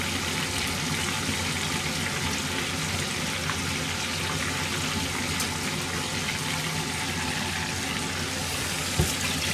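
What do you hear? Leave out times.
Battered food deep-frying in hot oil, a steady dense sizzle and crackle, with a couple of light knocks.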